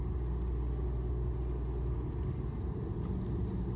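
Car ferry's engines and propellers running with a steady low rumble and drone as the ship manoeuvres against the quay to berth.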